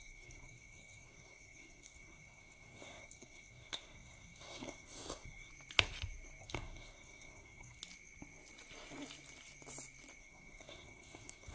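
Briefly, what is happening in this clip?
Close-up eating sounds.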